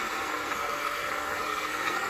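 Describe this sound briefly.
Handheld battery-powered saw cutting through a dead avocado tree trunk. It makes a steady motor whine that wavers in pitch as it bites. It runs in three bursts.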